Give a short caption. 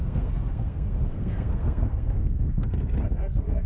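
Strong wind buffeting the microphone over water rushing past the hull of an Olson 29 sailboat under sail, a loud steady rumble.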